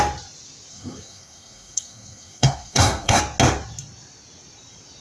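Hammer striking a nail held as a punch against a stainless steel racing muffler, to drive out a leftover rivet. There is one blow, then a quick run of four blows about two and a half seconds in, each with a short metallic ring.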